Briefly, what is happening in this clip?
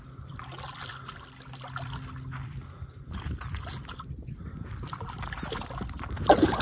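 A hooked carp thrashing at the surface in shallow water, splashing again and again.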